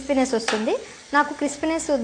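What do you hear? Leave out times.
A metal spatula stirring and scraping in a kadai. It makes about five squeaky, rising scrapes with sharp clicks against the pan. A faint frying sizzle runs underneath.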